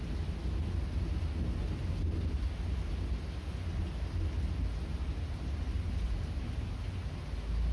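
Steady rain falling, with a low, continuous rumble underneath it.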